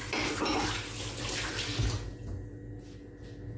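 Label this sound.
water tap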